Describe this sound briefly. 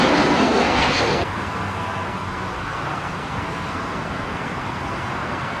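Jet airliner engines running loud as planes take off and fly overhead, the sound jumping abruptly several times as the clips change.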